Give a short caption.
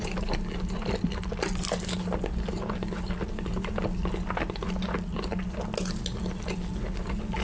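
Close-miked wet chewing and lip-smacking of rotisserie chicken.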